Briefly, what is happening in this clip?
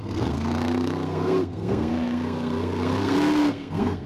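Monster truck engine revving hard, its pitch climbing and falling over and over, with several loud bangs and crashes from the truck's run.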